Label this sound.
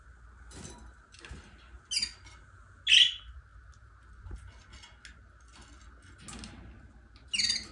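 canary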